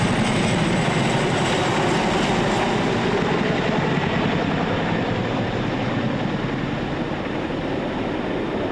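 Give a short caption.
Boeing CH-47 Chinook tandem-rotor helicopter going past, its roar sweeping in pitch and slowly fading.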